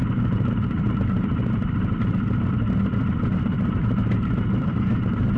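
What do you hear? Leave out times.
Motorcycle engine idling steadily at an unchanging pitch.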